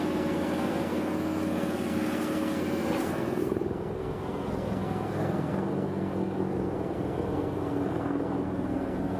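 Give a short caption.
A steady mechanical drone from a vehicle, with even tones held throughout.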